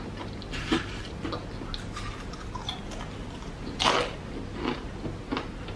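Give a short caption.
Close-up crunching and chewing of crisp ripe plantain chips.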